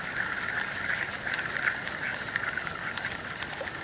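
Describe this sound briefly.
Fishing reel being cranked to retrieve line, a steady whirring made of fine rapid gear ticks.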